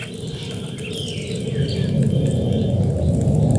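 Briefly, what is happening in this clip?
Ducklings peeping softly, with light scattered taps.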